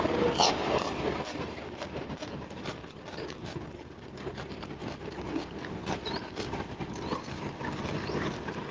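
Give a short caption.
Close-miked eating sounds: chewing raw red tilapia, with kitchen scissors snipping slices from the fish and food being handled, scattered with short clicks.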